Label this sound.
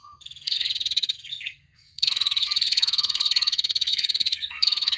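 tailorbird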